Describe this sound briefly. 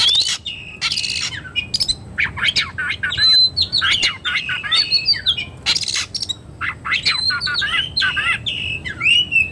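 Oriental magpie-robin (kacer) singing hard in fighting mood: fast runs of whistled notes mixed with harsh squawks and rasping calls, phrase after phrase with only short pauses.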